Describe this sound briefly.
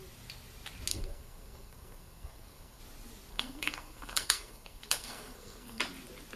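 A few faint clicks and taps of a small plastic Hatchimals figure and its wing pieces being handled and pushed into the figure's body, over near silence.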